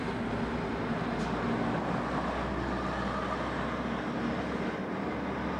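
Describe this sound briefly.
FS ALn 668 diesel railcar passing close by, its underfloor diesel engine running under a steady noise of wheels on rails.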